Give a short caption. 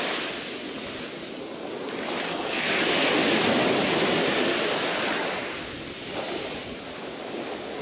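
Ocean surf washing onto a beach, swelling louder and easing off as waves come in, with wind buffeting the microphone.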